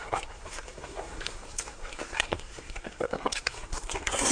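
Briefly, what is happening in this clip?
Close-miked wet eating sounds: sucking, chewing and lip-smacking on spicy braised pig stomach and large intestine, made of many irregular moist clicks and smacks.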